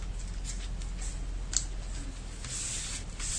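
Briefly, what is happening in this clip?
Paper being handled and rubbed on the work surface.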